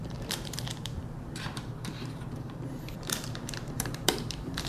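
G.Skill Trident Z5 RGB DDR5 memory sticks being pressed into a motherboard's DIMM slots: scattered small plastic clicks and crackles, with one sharper click about four seconds in as a module snaps into place.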